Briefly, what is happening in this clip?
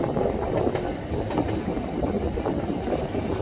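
Wind buffeting a smartphone's microphone over the running noise of a heritage double-decker tram moving along its track: a steady, rough rumble with no single event standing out.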